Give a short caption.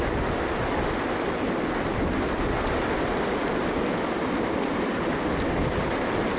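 Mountain stream rushing in a steady wash of water, with wind buffeting the microphone in low rumbles at times.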